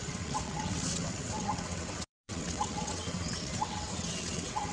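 Short pitched animal calls repeated about once a second over a steady outdoor background; the sound cuts out completely for a moment about two seconds in.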